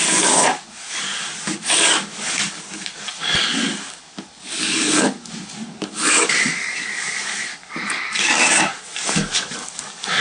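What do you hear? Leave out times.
Pencil scratching along an oak blank as an outline is traced from a template and a straightedge, in about ten short separate strokes, with a few light knocks as the pieces are shifted on the bench.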